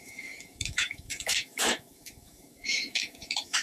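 Tarot cards being handled and set down on a table: faint, scattered taps and clicks, the loudest a little under two seconds in.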